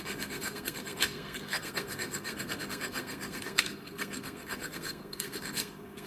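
Needle file rasping across the metal teeth of a gear in quick, short back-and-forth strokes, filing the edges of freshly cut teeth. The strokes pause briefly a couple of times near the end.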